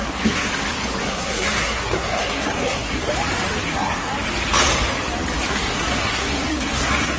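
Wind on the microphone over the moving water of a hippo pool where hippos are swimming and submerging, with faint voices in the background and a brief rush of noise about four seconds in.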